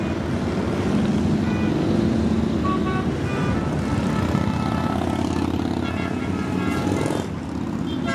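Cruiser motorcycles and cars passing close by in a steady stream, engines rumbling, with a few short horn toots over the top.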